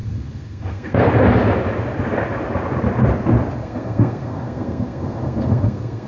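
Thunder: a sudden loud clap about a second in, then a rolling rumble with several louder peaks that slowly fades.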